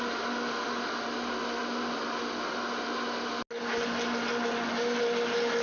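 Countertop blender motor running steadily, whirring through a thin liquid batter of eggs, water, yeast, sugar and melted margarine. It breaks off for an instant a little past halfway, then goes on slightly louder.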